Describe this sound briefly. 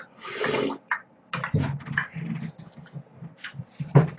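A person eating cold noodles close to the microphone: short wet slurps and chewing, mixed with sharp clicks of metal tongs and chopsticks against the dishes.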